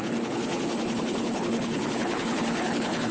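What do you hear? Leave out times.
Large helicopter hovering low, its rotor and engines running loud and steady with a fast even beat.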